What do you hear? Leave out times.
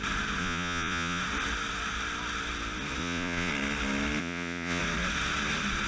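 Honda CRF250R's single-cylinder four-stroke engine, heard from the rider's helmet, revving up and down repeatedly as the bike is ridden.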